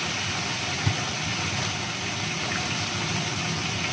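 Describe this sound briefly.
A whole seasoned tilapia frying in hot oil in a non-stick wok: a steady sizzling hiss that slowly eases as the fish settles into the oil. Two sharp clicks close together sound late on.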